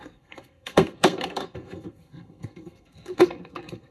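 Handling noises: a few sharp knocks and rattles of plastic bottles and sprayer parts being picked up and set down on a table, loudest about a second in and again near the end.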